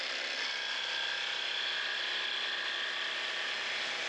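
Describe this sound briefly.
Cordless jigsaw running under load, its blade cutting through a wooden board with a steady, rapid buzzing chatter.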